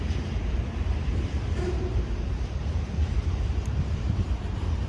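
A train rolling past, a steady low rumble with no break.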